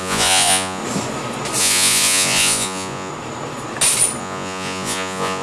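Handling noises: three short clattering rustles as small objects on a shelf are moved about.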